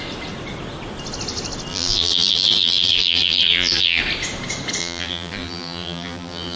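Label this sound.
bird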